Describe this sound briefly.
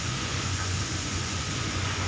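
Steady hiss of an air spray gun laying a clear lacquer coat, over a constant low hum of spray-booth machinery.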